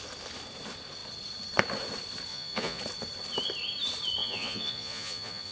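Footsteps and rustling through leafy forest undergrowth, with a sharp snap about one and a half seconds in. A steady high insect drone runs underneath, and a short warbling bird call comes in the middle.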